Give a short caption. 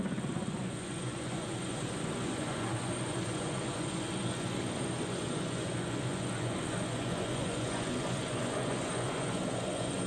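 NH90 military helicopter in display flight: its twin turbine engines whine over the steady beat of the rotor.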